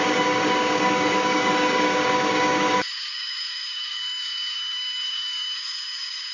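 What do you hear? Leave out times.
Metal lathe running while turning a taper on a steel bar: a steady machine whine made of several constant tones.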